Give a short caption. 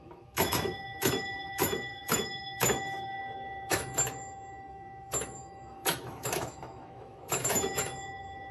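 A 1968 Williams Lady Luck electromechanical pinball machine in play.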